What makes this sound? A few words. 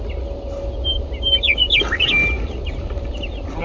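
goat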